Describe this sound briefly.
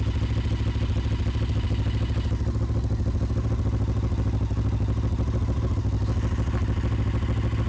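Honda CB500's parallel-twin engine running steadily as it warms up after a cold start.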